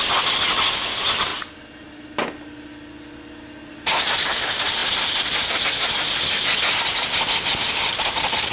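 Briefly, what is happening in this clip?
Compressed-air blow gun hissing steadily as it blows freshly solvent-cleaned small-engine parts dry.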